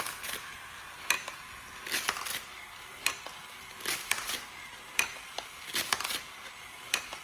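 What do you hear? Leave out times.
Motor-driven wooden CrunchLabs belt toy running.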